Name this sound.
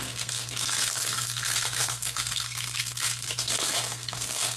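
plastic wrapper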